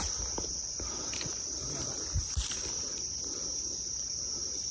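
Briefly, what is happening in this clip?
Insects singing in a steady, high, even drone.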